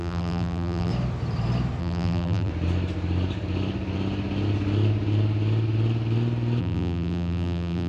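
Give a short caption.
Dodge Ram pulling truck's turbocharged Cummins inline-six diesel under load on the sled.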